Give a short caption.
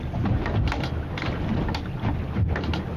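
Boat engine running steadily at idle, with frequent irregular sharp clicks and slaps over it.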